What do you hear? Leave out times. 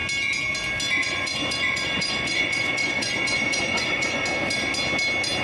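Railroad crossing bell ringing rapidly while a Metra commuter train of bilevel cars passes through the crossing.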